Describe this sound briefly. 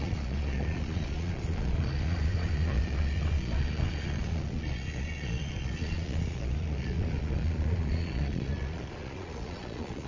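Coal train hopper cars rolling past on steel rails: a steady rumble of wheels on track with thin, high wheel-squeal tones coming and going.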